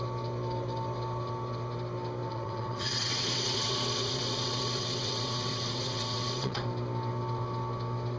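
Drill press running steadily. For about three and a half seconds from two and a half seconds in, an abrasive pad in its chuck is pressed onto a metal dash panel, adding a loud grinding hiss as one engine-turned swirl is cut. The hiss ends with a sharp click.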